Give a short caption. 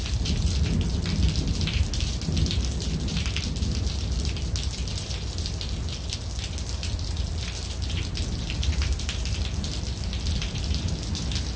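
Steady rain falling, with many separate drop hits close by and a steady low rumble underneath.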